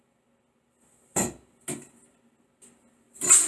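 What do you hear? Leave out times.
A few sharp knocks and clicks from hand tools and metal hardware being handled against a wall.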